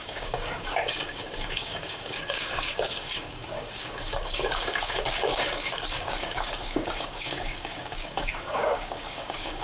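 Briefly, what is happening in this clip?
Hand whisk stirring flour and cocoa powder into cake batter in a glass bowl.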